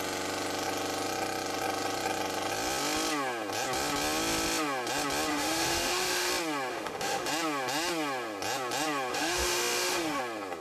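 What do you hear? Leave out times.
Holzfforma G395xp 95cc two-stroke chainsaw, piped, running flat out through a big log with a 36-inch bar and .404 chain.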